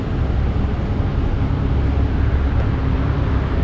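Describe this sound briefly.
City street background noise: a steady low rumble of traffic.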